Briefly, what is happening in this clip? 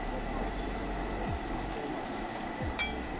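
Cashew nuts deep-frying in hot oil in a wire spider strainer, a steady sizzle. A few short clicks sound through it.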